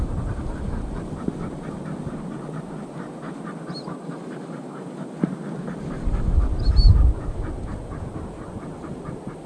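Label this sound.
wind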